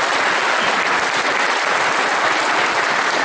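Congregation applauding: steady, sustained clapping.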